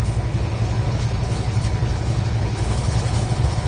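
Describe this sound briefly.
Cabin noise inside a Scania K360EB4 / Irizar i6 coach on the move: a steady low rumble from the rear-mounted diesel engine and the road, with a faint steady high whine over it.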